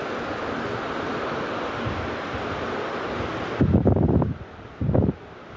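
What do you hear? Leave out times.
Wind buffeting the microphone outdoors in repeated low gusts over a steady hiss.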